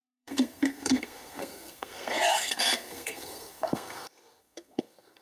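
Motorcycle wheel with a knobby tyre being handled and flipped over on a tyre-changer stand. After a moment of dead silence come a run of knocks and clicks and a brief rubbing scrape, then fainter scattered clicks.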